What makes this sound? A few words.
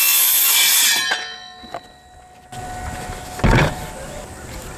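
circular saw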